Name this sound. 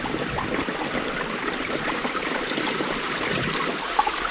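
stream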